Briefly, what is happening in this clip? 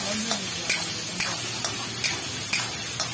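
Chicken karahi frying and sizzling in a metal karahi (wok).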